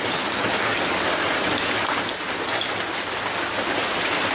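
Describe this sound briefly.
Steady rain falling onto concrete and an old rusty metal gate, an even hiss with many individual drop hits ticking through it.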